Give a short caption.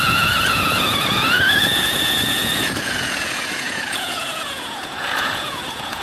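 Electric motor and drivetrain of a 1/10-scale Redcat RC monster truck whining as it drives, the pitch rising and falling with the throttle over a rushing noise.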